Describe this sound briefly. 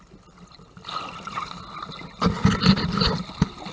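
Muffled underwater water noise picked up through a GoPro's waterproof housing while snorkeling: uneven swishing and sloshing surges.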